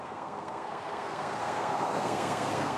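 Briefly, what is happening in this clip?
Road traffic noise.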